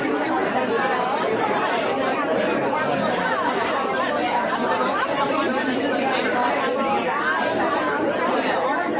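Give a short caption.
Chatter of many people talking at once: a steady hubbub of overlapping conversations in a lecture hall.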